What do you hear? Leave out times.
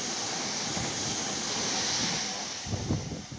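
Double-deck electric train passing through the station at speed.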